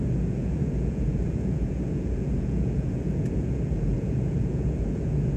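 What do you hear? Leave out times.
Steady cabin noise of an airliner climbing after takeoff: engine and airflow rumble heard from inside the cabin, even and low-pitched throughout.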